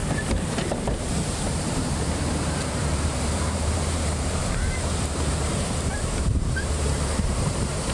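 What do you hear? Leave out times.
Steady rushing noise of wind and water on open water, with wind buffeting the microphone.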